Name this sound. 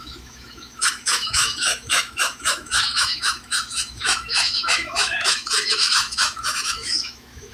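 pencil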